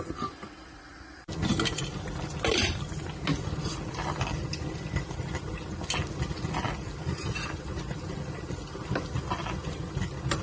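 Wooden spatula stirring thick okra sauce in a stainless steel pot, scraping and knocking against the pot. It starts after a quiet second and a half; the sharpest knock comes about two and a half seconds in, with a few lighter ones after. The sauce tends to stick to the bottom of the pan.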